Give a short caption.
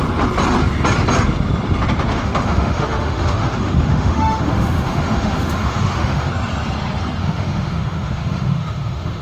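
Passenger carriages of a steam-hauled train rolling past, with a steady rumble and wheels clacking over the rail joints.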